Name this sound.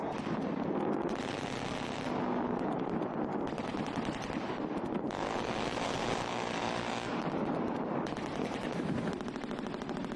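gunfire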